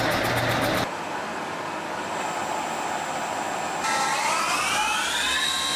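CNC machining centre spindle spinning up on its warm-up routine: a whine that climbs in pitch in steps from about three and a half seconds in, as the spindle speed is raised and held. A louder rushing noise cuts off just after half a second in.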